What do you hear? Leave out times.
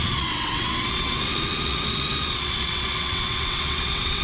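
FPV quadcopter's brushless motors and propellers whining at a steady high pitch.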